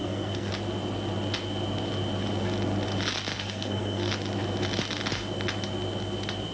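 Magnesium burning in a stream of fluorine gas, crackling and sputtering in irregular bursts over a steady low hum.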